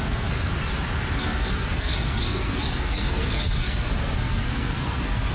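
A bird chirping in a quick run of short, high, falling notes, about two a second, which stop about three and a half seconds in. Under it, wind rumbles on the microphone.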